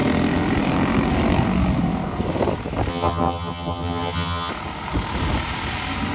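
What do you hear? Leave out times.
Engines of several winged dirt-track karts racing, a continuous buzzing drone whose pitch rises and falls as they accelerate and back off for the turns.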